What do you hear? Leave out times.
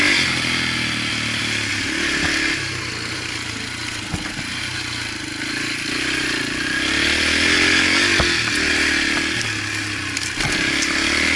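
Yamaha TTR125's single-cylinder four-stroke engine revving up and falling back as the dirt bike rides a trail.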